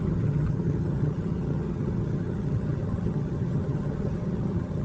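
A steady low hum, unchanging throughout, with nothing else standing out.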